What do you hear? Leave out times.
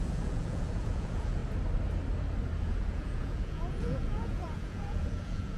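Outdoor city-square ambience: a steady low rumble of street traffic, with faint voices of passers-by.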